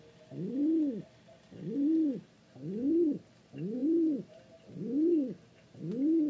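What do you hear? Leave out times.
Pigeon cooing.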